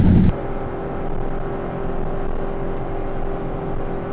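Cabin noise of a Ram ProMaster van at highway speed, about 51 mph: steady road and engine rumble with a faint steady hum. The noise drops abruptly and loses its hiss about half a second in.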